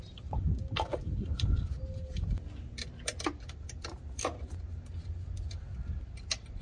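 Irregular metallic clicks and clinks of a wrench working the 12 mm nut off the alternator's cable terminal, some with a brief ring, over a low rumble.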